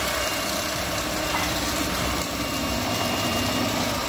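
Electric hand mixer running steadily, its beaters whipping sweetened egg whites into meringue in a stainless steel bowl as guava juice is poured in.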